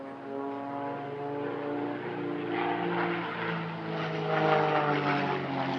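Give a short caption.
Propeller-driven aerobatic planes flying past, their engines droning loudly. The notes of several engines overlap and drift slightly in pitch as the planes pass.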